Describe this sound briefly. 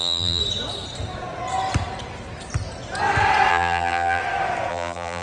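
Crowd chatter echoing in a school gymnasium, with basketballs bouncing on the hardwood floor.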